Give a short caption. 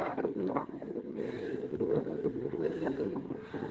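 Wind buffeting the camera microphone, a steady rumble through the whole stretch.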